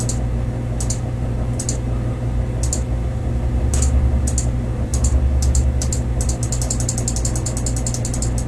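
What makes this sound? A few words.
computer mouse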